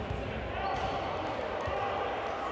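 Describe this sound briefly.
A basketball bouncing on a hardwood gym floor around a free throw, with several short knocks, under indistinct voices of players talking in a large gym hall.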